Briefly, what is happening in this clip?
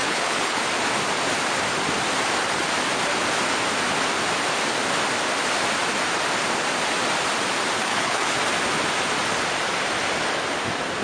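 Steady rush of white-water rapids in a fast-flowing, boulder-strewn mountain river.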